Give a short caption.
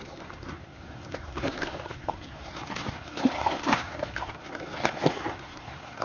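Small waves washing onto a beach shore.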